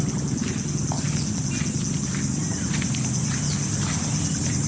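Insects trilling in a steady, high-pitched chorus, with a low background rumble and a few faint ticks.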